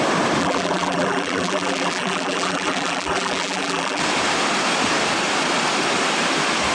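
Steady rushing of a fast river's rapids, whitewater running over rocks.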